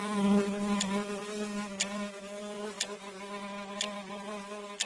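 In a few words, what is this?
housefly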